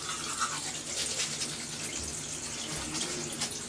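Teeth being brushed with a toothbrush over a bathroom sink, with water running from the tap in a steady hiss.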